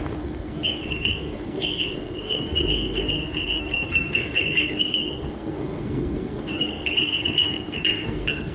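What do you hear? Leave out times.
Ducklings peeping: rapid runs of short, high peeps in two bouts.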